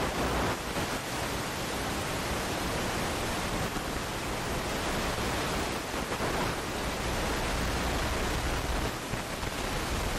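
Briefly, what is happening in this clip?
Loud, steady hiss of static from an analog FPV video link's audio channel, recorded through a Fat Shark Dominator2 headset, with no clear motor or voice in it.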